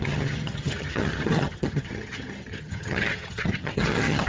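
Loose jewelry being handled and sorted: irregular small clicks and clinks with some rustling, and a sharper knock about one and a half seconds in.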